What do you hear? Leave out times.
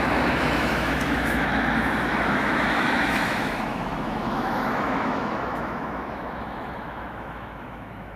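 Road traffic going past: a steady rush of tyre and engine noise that swells several times as vehicles pass.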